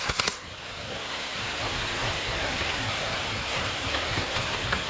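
A quick run of four or five sharp clicks in the first half second, then a steady hiss of background noise with a faint low hum.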